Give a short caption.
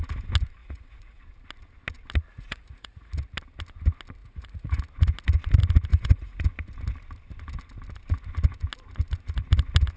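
Mountain bike riding fast down a dirt singletrack, heard from a camera mounted on the bike: a constant clatter of knocks and rattles as the bike and mount jolt over the rough trail. A low wind rumble on the microphone rises and falls with the speed.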